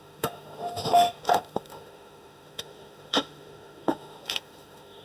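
Metal ladle clinking and knocking against a metal pot and bowl while thick bisi bele bath is scooped out and served, about six sharp clinks spread over the few seconds.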